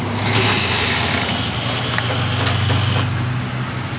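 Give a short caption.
Hydraulic floor jack being let down so the car settles onto a jack stand.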